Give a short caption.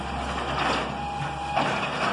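Hitachi EX200 hydraulic excavator's diesel engine running steadily while the machine breaks down brick and concrete walls, with scattered knocks and crashes of falling rubble and a thin whine that comes and goes.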